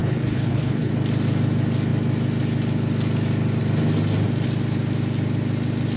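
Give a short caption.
Small gas-engine sprayer pump running steadily, with the hiss of water and foam jetting from a hose-end foam sprayer.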